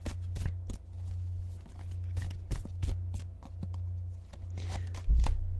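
Tarot cards being handled and shuffled: a scatter of light, irregular card clicks and snaps over a steady low hum, with a single heavier thump about five seconds in.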